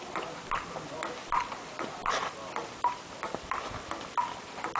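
Table tennis rally: a ping-pong ball struck back and forth between bats and bouncing on a concrete table, a quick run of about three sharp clicks a second, each with a short ringing ping.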